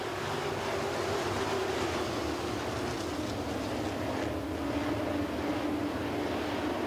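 A pack of classic-bodied dirt track race cars running together on the oval, their engines blending into one steady drone whose pitch sags a little and then comes back near the end.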